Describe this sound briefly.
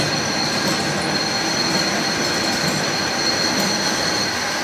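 Horizontal milling machine cutting metal under hand feed: a steady machine noise with a continuous high-pitched squeal from the tool in the workpiece.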